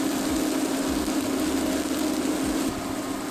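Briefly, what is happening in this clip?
Sliced vegetables sizzling and crackling on the hot plate of a raclette grill as pieces are laid down.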